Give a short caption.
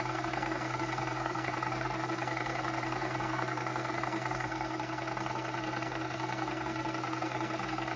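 Wolf 300 bar high-pressure air compressor running steadily with its cooling fan on, pumping an air rifle up toward 290 bar: a loud, even machine hum with a fast, fine rattle.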